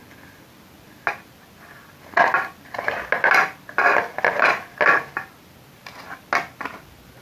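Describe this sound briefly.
Plastic instant-noodle wrapper (an Indomie Mi Goreng packet) crinkling as it is handled: a couple of faint clicks.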